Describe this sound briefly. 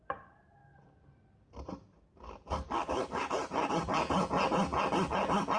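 A fine-bladed hand fret saw cutting a wooden popsicle stick held in a clamp.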